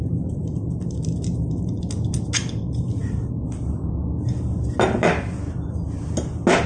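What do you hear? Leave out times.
Metal parts of a bicycle crankset clinking and knocking against a wooden table as the crank arm and spindle are handled and the left arm is taken off the spindle.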